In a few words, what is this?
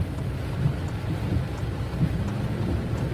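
rain on car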